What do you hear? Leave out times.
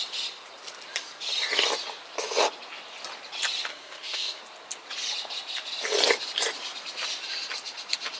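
A person eating kimchi stew and rice: irregular chewing, smacking and slurping, with a spoon and chopsticks clicking against the bowls and pot.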